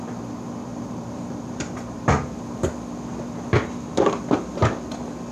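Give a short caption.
A small basketball thudding against hard surfaces in separate thumps.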